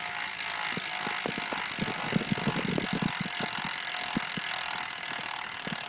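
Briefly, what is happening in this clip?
Hope Pro 2 Evo rear hub's freehub pawls clicking in a loud, fast ratchet buzz as the rear wheel spins freely backwards against the pawls.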